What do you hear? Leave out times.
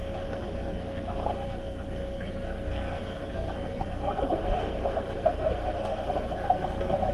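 Swimming-pool ambience heard underwater: a steady hum with one constant tone under a low rumble, with irregular crackles and bubbly splashes from swimmers at the surface.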